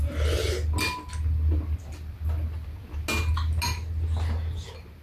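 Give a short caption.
Metal spoons clinking against ceramic soup bowls during a meal.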